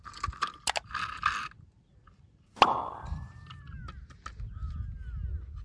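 Clicks and rattles of a die-cast toy tractor being handled, with one sharp knock about three seconds in, followed by a low rumble of handling noise.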